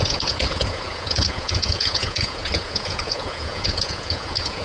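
Typing on a computer keyboard: irregular runs of quick key clicks, with a pause of about a second partway through.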